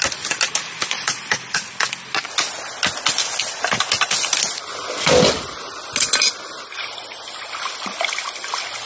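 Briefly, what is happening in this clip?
Running water.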